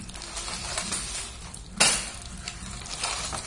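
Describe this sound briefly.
Wet squelching of a hand mixing cubed raw pork into a thick masala paste in a steel bowl, with a couple of sharp knocks against the bowl.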